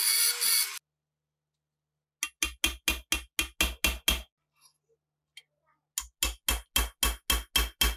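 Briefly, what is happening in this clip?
Hammer tapping a steel punch to drift the rusted rear sight along a PPS submachine gun receiver.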